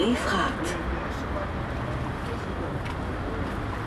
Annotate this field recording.
Stimmen, Schritte, Ampelklacken (für Blinde), Straßenbahntüren warnen piepend vor dem Schließen, in der Umgebung Busse und Autos. Voices, footsteps, lights clack (for the blind), tram doors warn bleeping before closing, around buses and cars.